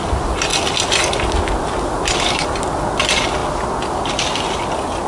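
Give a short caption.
A trail rake scraping over loose dirt and twigs in irregular repeated strokes.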